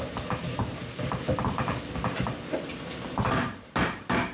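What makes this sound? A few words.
stirring pot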